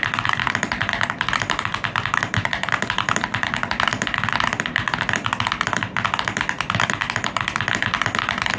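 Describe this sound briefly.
Fast, continuous typing on a Sheesh40 V2 split 40% mechanical keyboard, handwired hotswap with an acrylic case and plate, fitted with unlubed Haimu Sea Salt tactile switches and Aifei white-on-black keycaps. The rapid key strokes pause briefly a few times.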